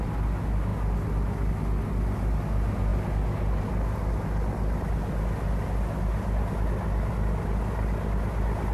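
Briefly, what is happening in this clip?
Fishing boat's engines running steadily underway, a deep pulsing drone, with wind and the rush of the wake's water over it.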